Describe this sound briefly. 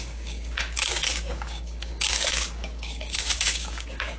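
Kitchen knife slicing a peeled raw onion held in the hand, with short crisp cuts coming again and again at an uneven pace and the slices dropping into a plastic bowl.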